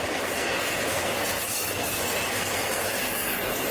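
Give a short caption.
Freight train cars rolling past with steady wheel noise.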